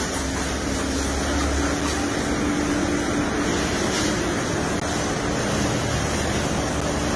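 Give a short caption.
Pressure washer spraying water onto a van's bodywork.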